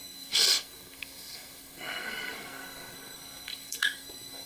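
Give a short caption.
Two loud breaths close to a Rode VideoMic Go on a camera, over a faint steady electrical buzz. This is the interference noise the mic picks up from Wi-Fi and router signals, which the owner blames on its unshielded cable.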